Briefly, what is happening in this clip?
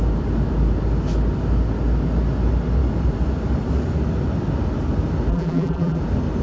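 Steady cabin noise inside a McDonnell Douglas MD-88 on approach: a low rumble of airflow and the rear-mounted Pratt & Whitney JT8D turbofans, with a faint steady whine.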